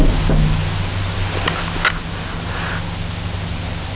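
Old 1955 Hävemeier & Sander lift: a heavy clunk, a second thump half a second later, then two sharp clicks about a second and a half on, over a steady low hum of the car in motion.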